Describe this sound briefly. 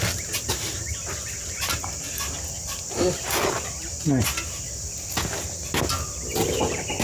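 Steady high-pitched drone of forest insects, with scattered short knocks and clatter and a couple of brief falling vocal sounds.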